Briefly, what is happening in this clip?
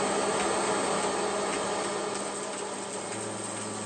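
Kirby Legend II upright vacuum cleaner running with a steady high whine, its motor note shifting a few times as it is pushed over a mat, picking up spilled mess.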